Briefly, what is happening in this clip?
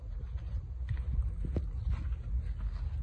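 Footsteps through grass and low plants over a steady low rumble, fairly quiet.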